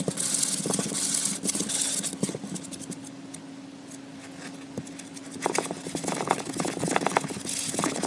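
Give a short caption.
Roborovski dwarf hamster scurrying and scratching about in cardboard tubes, an irregular run of light scrapes and taps on cardboard over a steady low hum.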